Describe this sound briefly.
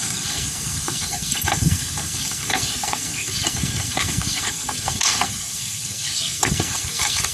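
Scattered small clicks and taps from a screwdriver backing out a screw and hands working a plastic motorcycle side cover loose, over a steady hiss.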